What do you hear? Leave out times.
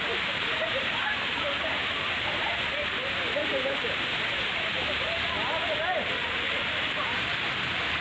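Fountain water falling steadily from the rims of its tiered bowls and from elephant-trunk spouts, splashing into the basin pool below in an unbroken rush.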